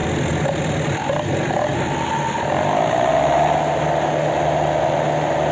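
Landini Atlantis DT85 tractor's diesel engine running steadily, getting a little louder about two and a half seconds in.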